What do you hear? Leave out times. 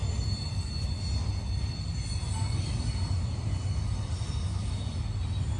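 Double-stack container cars of a CSX intermodal freight train rolling past on steel rails: a steady low rumble of wheels on track, with faint thin high squeals from the wheels coming and going.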